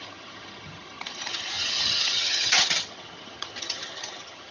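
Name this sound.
RC car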